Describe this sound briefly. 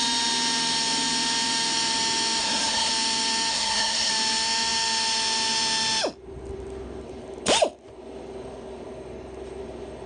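Electric drill with a stepped bit boring a hole in 4 mm polycarbonate sheet.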